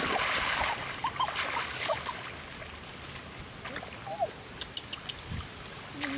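Hands splashing and sloshing in shallow muddy water while groping for fish, loudest in the first second and then softer. A few short chirps come through now and then.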